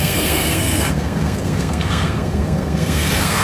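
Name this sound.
hiss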